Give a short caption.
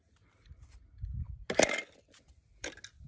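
Die-cast toy cars and a plastic toy-truck carrier case being handled: scattered clicks, scrapes and rattles.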